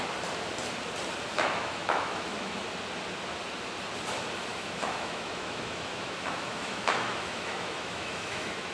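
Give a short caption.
Knife blade tapping now and then on a plastic chopping board while cutting a green capsicum.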